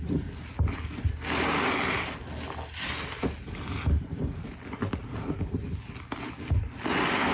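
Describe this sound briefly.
A soaked foam sponge squeezed and wrung by hand in a sink of soapy, sudsy water: repeated wet squelches and sloshes.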